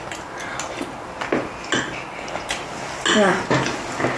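A few light clicks of a metal spoon against a small glass bowl of soggy rehydrated granola, spaced irregularly, then a short spoken "yeah" near the end.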